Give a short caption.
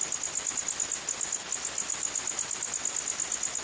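Crickets chirping.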